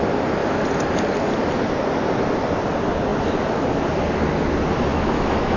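Steady rush of fast-flowing river water, with a few faint ticks about half a second in.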